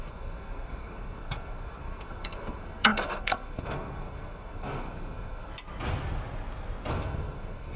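A few sharp metallic clicks and clinks as parts are handled in a diesel truck's engine bay, the loudest cluster a little under halfway through, over a low steady background rumble.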